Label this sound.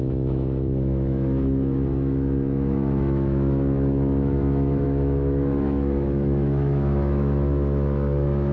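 scooter exhaust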